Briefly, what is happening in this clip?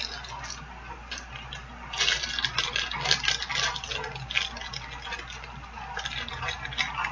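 Plastic-windowed card packaging being handled and turned over: scattered light crinkles and taps at irregular moments, over a low steady hum.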